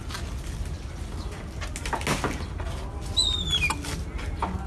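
Handling noise from a hand drill in a drill stand while it is positioned, not running: one sharp knock a little over two seconds in. About a second later a bird gives a short falling chirp.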